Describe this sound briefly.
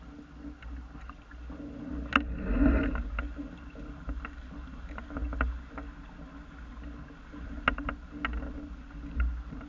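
Water slapping and splashing against the bow of a small wooden sailing dinghy under way, over a steady low wind rumble on the microphone.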